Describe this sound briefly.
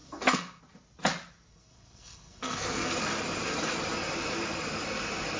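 Clatter and two sharp knocks as the glass bowl of a small electric food processor is loaded and closed.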